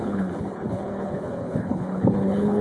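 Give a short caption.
Jeep engine revving as it drives through wet mud.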